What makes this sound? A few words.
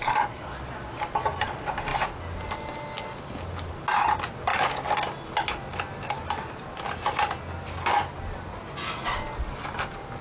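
household items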